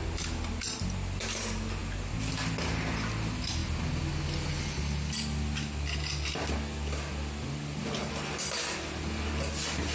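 Steel clutch plates and a snap ring clinking and scraping against an automatic transmission clutch drum as they are pried loose and lifted out, in a dozen or so sharp, irregular metal clicks.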